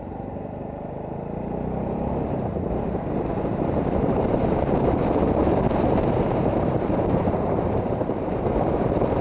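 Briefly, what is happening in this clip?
Yamaha XT660Z Ténéré's single-cylinder engine running on the move, mixed with rushing wind over the camera microphone.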